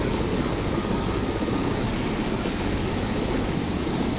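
Helicopter running on the ground close by, its main rotor turning, giving a steady, loud rush of rotor chop and engine noise.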